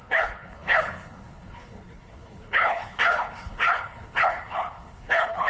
二叭子植物園, Xindian Dist. - Dogs barking
Dogs barking, the stream
Zoom H4n + Rode NT4